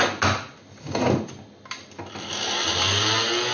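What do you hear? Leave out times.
ELC children's toy vacuum cleaner switched on and running its built-in vacuum-cleaner sound, a steady hum with a whine, like a real vacuum cleaner.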